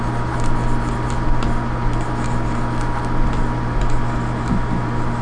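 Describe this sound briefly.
Steady low electrical hum on the microphone, with faint scattered clicks and taps from a computer mouse and keyboard.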